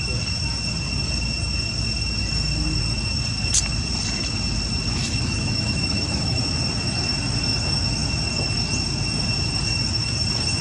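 Steady, unbroken high-pitched insect drone over a low background rumble, with one sharp click about three and a half seconds in.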